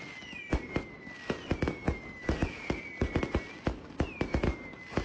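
Fireworks going off: a dense, irregular run of sharp bangs, several a second, over a string of whistling shells, each whistle a high tone that falls slightly in pitch and lasts about half a second to a second.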